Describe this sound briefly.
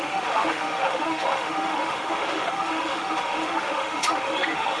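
An engine running steadily at a constant pitch, with a few short knocks from hand work on a loose tyre.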